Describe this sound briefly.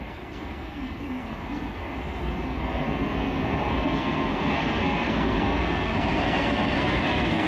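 Electric passenger trains passing on the line below, with wheels rumbling and clattering on the rails.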